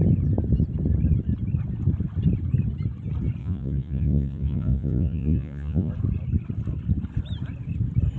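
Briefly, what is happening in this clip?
Shallow water sloshing and splashing as several people wade and work a net, over a dense, uneven low rumble, with voices in the background.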